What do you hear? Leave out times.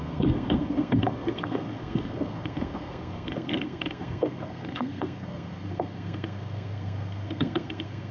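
Clicks and knocks of spinning reels and rod handling on a bass boat's deck.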